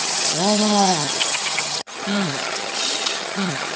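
Steady rushing hiss of running stream water, with a man's wordless hummed "ooh" rising and falling about a second in and short falling grunts later; the sound drops out for an instant about halfway at a cut.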